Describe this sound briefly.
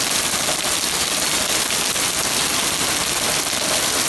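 Heavy rain pouring down on a paved yard, a parked car and rooftops: a steady, even hiss.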